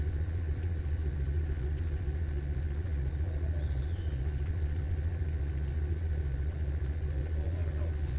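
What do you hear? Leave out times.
A motor running steadily at idle: a low, even rumble that does not change.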